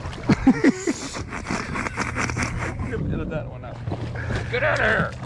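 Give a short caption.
Water splashing and sloshing around a kayak as brown pelicans flap and thrash beside it, broken by bursts of a man's laughter and exclamations.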